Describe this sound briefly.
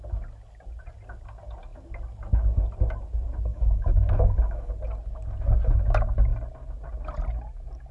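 Water sloshing and churning around a camera mounted low on a capsized 49er skiff, heard muffled and partly underwater as a deep rumble.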